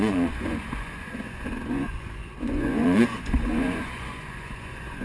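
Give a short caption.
KTM enduro motorcycle engine heard from on board, its pitch rising and falling over and over as the rider revs and shifts along a dirt track.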